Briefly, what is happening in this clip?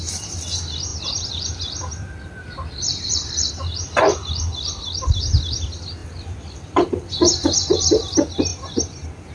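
Free-ranging chickens clucking softly in short runs of low clucks.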